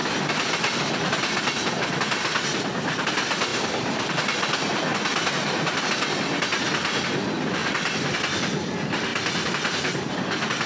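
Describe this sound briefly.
Freight train of tank cars, covered hoppers and flatcars rolling past close by: a steady loud rumble with the clickety-clack of wheels over rail joints.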